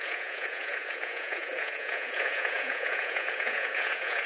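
Audience applauding steadily, a dense even clatter of many hands, with one brief louder sound near the end.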